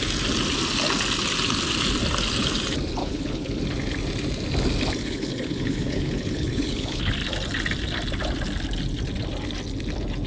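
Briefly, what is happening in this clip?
A breaded lingcod fillet sizzling as it fries in a pan of hot oil.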